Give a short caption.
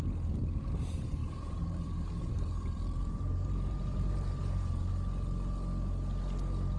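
Small boat's outboard motor running steadily under way, with water rushing past the hull.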